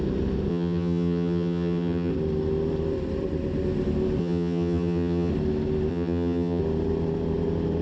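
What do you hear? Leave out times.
Sport motorcycle engine heard from on board, running under way.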